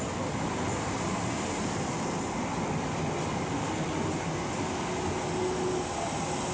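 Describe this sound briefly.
Electric multiple-unit passenger train arriving alongside a station platform.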